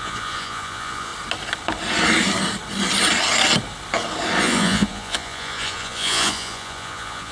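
A steel ruler and pencil worked over a plywood sheet: two sharp taps about one and a half seconds in, then several short scraping strokes of under a second each as the ruler is slid and pencil marks are drawn.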